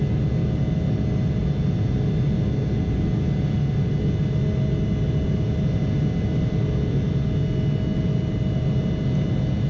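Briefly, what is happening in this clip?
Cabin noise of an Embraer 175 climbing out after takeoff: its GE CF34-8E turbofan engines make a steady deep roar with a steady whine above it.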